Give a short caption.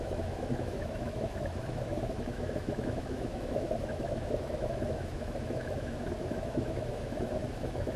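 Steady low rumbling and hiss of pond water, picked up by a camera held underwater in a koi pond.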